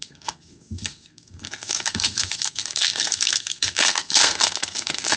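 The plastic wrapper of a 2008 Topps Finest football card pack being torn open and crinkled, after a few faint clicks. The tearing is a dense crackle that starts about a second in and lasts about three seconds.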